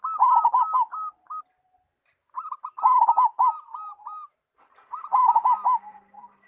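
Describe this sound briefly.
Zebra dove (perkutut) cooing.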